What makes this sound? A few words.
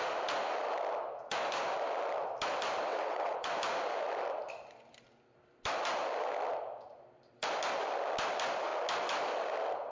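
pistol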